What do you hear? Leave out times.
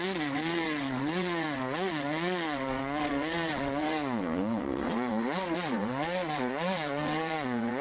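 Dirt bike engine revving up and down in quick surges while climbing a steep dirt hill.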